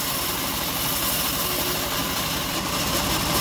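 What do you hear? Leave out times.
Homemade bandsaw mill running steadily while teak boards are fed by hand through its band blade. The cutting noise grows louder in short spells, several times.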